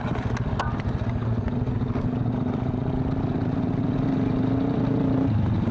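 Motorcycle engine running as the bike rides off slowly, its pitch rising gradually, then dropping suddenly near the end and holding steady.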